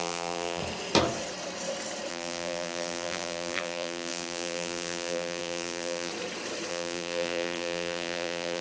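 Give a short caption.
The program dial of a 1964 Miele Automatic 416 washing machine clicks as it is turned.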